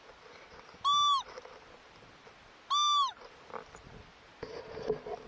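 Two short, identical high calls, each rising then falling in pitch, about two seconds apart, followed by a few faint clicks and one sharp click near the end.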